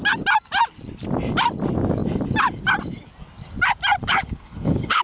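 Border Terrier barking in play over a twig, about a dozen short, high barks in quick clusters of two to four.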